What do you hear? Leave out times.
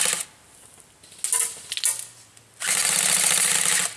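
Tripod-mounted airsoft gun firing full-auto.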